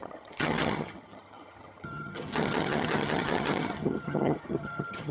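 Tripod-mounted MK-19 automatic grenade launcher firing a rapid burst of about nine rounds, at roughly seven a second. A pair of sharp bangs comes about a second before it.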